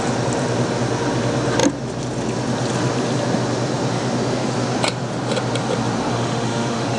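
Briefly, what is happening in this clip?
Steady mechanical hum and hiss with a few light clicks at a coffee dispenser.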